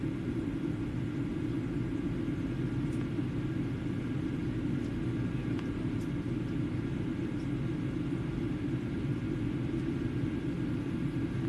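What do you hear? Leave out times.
Airliner cabin noise in flight: a steady, loud rumble of engines and airflow with a faint steady whine above it.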